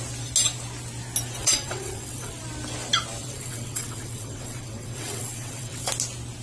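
Metal fork and spoon clinking against a plate of food: about half a dozen sharp clinks at uneven intervals, the loudest about one and a half seconds in, over a steady low hum.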